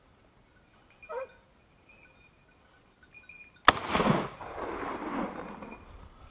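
A single hunting rifle shot about three and a half seconds in: a sharp crack followed by a long rolling echo off the surrounding hills that fades over about two seconds.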